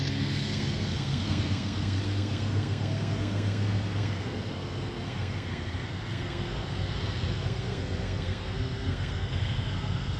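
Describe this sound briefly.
Road traffic: cars and pickup trucks driving through an intersection with their engines running.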